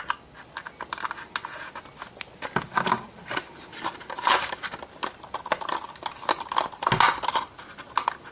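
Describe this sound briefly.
Fingers and fingernails prising the plastic body shell off the chassis of an old Hornby OO gauge HST dummy power car: irregular plastic scratching, scraping and clicking as the clips are worked, with a few louder sharp clicks spread through.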